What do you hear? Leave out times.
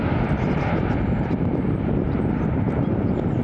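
Boeing 737 airliner's jet engines on landing approach.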